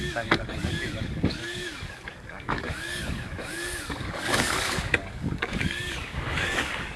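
Hand-cranked conventional jigging reel being wound in against a hooked fish: its gears whine in a rising-and-falling arc with each turn of the handle, a little faster than once a second. Wind and water noise underneath, with a couple of sharp knocks.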